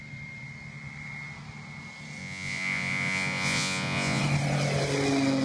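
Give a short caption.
Experimental DHC-2 Beaver, powered by a TRACE big-block V8 aircraft engine, running at full takeoff power.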